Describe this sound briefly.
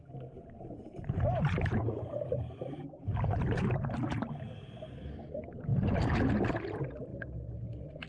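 Diver breathing through a scuba regulator, heard underwater.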